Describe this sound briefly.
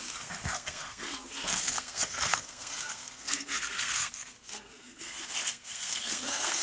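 Hands rummaging through polystyrene foam packing peanuts in a cardboard box: the foam pieces and cardboard rustle and scrape in irregular bursts.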